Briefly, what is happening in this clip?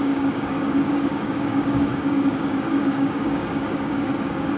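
Seoul Metro Line 5 subway train running through a tunnel, heard from the cab.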